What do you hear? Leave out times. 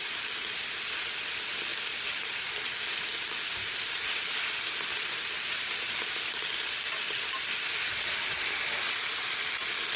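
Bite-size pieces of rib eye sizzling steadily in a hot skillet, with a few sharp clicks of metal tongs against the pan as the meat is turned.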